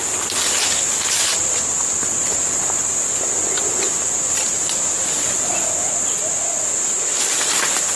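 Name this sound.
insects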